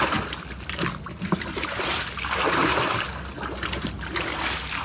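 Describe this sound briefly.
Water being bailed by hand with a plastic bucket from a muddy ditch.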